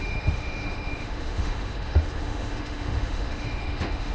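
Engine control panel buzzer beeping intermittently, a steady high tone lasting about a second, sounding twice: the alert that a command transfer is waiting to be accepted at the control station. A steady low hum runs underneath, with a few light knocks.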